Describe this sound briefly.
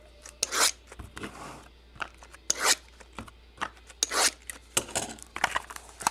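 Trading-card box packaging being torn and crinkled open by hand: irregular ripping and crackling rustles with short pauses between them.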